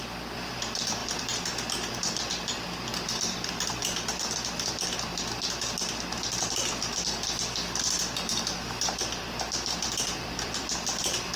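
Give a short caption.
Continuous fast typing on a computer keyboard: a dense, irregular stream of key clicks and bottoming-out taps, over a faint steady low hum.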